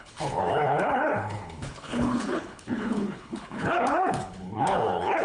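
Dogs growling in play during rough wrestling, in about four drawn-out bouts whose pitch wavers up and down.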